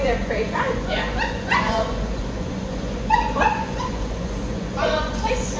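A dog whining, a run of short high whimpers that rise and fall in pitch in the first second, then a few more whines and yips through the rest.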